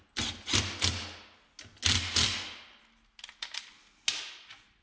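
Cordless power tool run in two short bursts, driving down the bolts of a valve spring compressor on an aluminium cylinder head, followed by a few light clicks of metal tools on the steel bench.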